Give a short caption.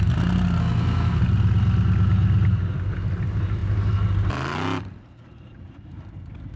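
Lifted pickup truck's engine revving hard.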